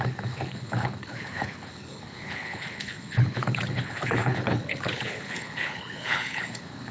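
Water sloshing and splashing as a hand stirs large mud clams in a basin, with irregular knocks and clicks of the shells against each other; the sharpest knock comes about three seconds in.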